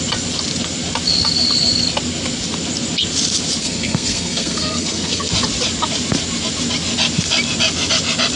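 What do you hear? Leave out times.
English bulldog panting in a steady run of quick breaths, with a few short high calls from chickens scattered through.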